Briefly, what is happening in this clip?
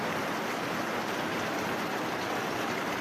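Heavy rain falling in a steady, even hiss.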